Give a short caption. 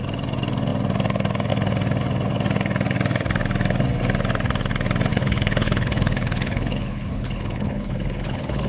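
Boat tractor's 20 hp Chinese diesel engine running steadily, its level dipping briefly a few times.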